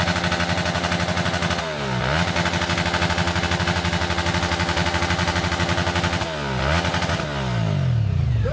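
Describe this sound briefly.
Suzuki sport motorcycle idling steadily.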